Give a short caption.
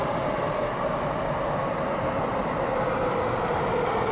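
Electric commuter train pulling into a station platform.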